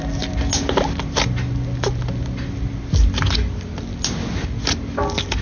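Fingers poking and pressing glue-free slime, made from dish soap and a borax activator and slightly overactivated, in a small plastic container: soft squishing with several sharp clicking pops of air pockets, the loudest about half a second in.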